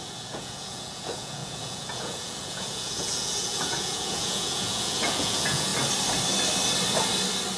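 OO gauge model BR Standard 2MT steam locomotive and wagons running past: a steady hiss that swells in the middle and fades near the end, with scattered irregular clicks from the wheels on the track.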